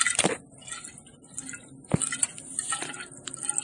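Water trickling through an aquarium overflow into the sump, with a few sharp clinks and knocks, the loudest about half a second in and about two seconds in.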